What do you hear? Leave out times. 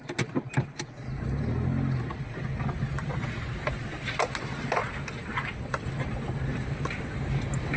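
Car engine and tyres heard from inside the cabin as the car drives slowly over a stone-paved driveway.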